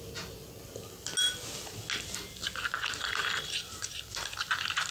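Plastic spoon stirring a thick, wet paste in a small glass bowl: one ringing clink of a spoon against glass about one and a half seconds in, then a run of soft scraping and sticky clicking as the paste is mixed.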